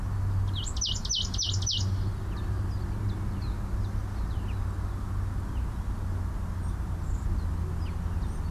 tree crown poems, Piramida - sun eclipse, spring equinox, bird few branches above me
Maribor, Slovenia, 20 March 2015, 10:02